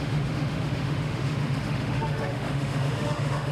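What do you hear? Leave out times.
A car engine idling steadily, a constant low hum throughout, with indistinct chatter from people around it.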